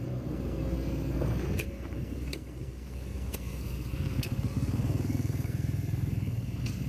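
Small motorbike engine running as the bike rides past on a dirt road, getting louder about halfway through and staying loud until near the end.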